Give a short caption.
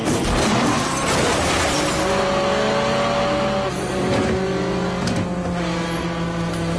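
Several car engines running at speed, their pitch rising and falling as they rev and pass, over a steady low engine drone.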